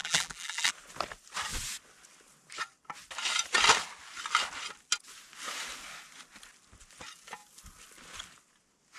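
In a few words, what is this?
snow digging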